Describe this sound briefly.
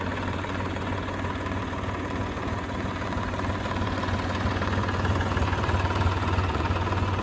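Massey Ferguson 9000 Planetary Plus tractor's diesel engine idling steadily.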